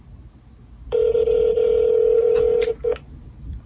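Telephone ringback tone heard through a smartphone's speakerphone while an outgoing call rings: one steady ring about two seconds long, starting about a second in, followed by a short blip.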